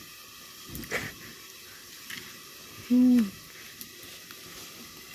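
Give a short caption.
A short hoot blown into cupped hands.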